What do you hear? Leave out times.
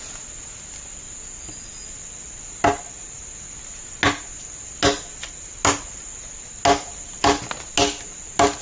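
Steady high drone of crickets or other insects.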